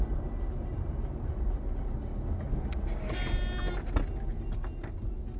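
Steady road and engine rumble inside a car moving at highway speed, recorded by a dashcam. About three seconds in, a brief shrill tone sounds for under a second, followed by a sharp knock and then scattered small clicks.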